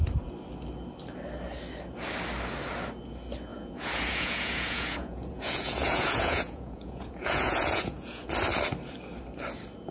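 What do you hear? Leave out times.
Close-up eating sounds: short crunches and chewing.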